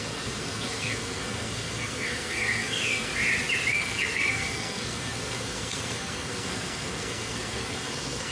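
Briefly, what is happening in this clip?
A bird singing two runs of quick chirping notes over a steady outdoor hiss.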